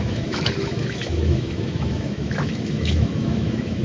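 Wind rumbling on the microphone in gusts, swelling about every second and a half, with a few short clicks.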